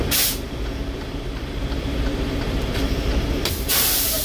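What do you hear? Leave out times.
Diesel engine of a 2020 Freightliner truck running steadily, heard inside the cab.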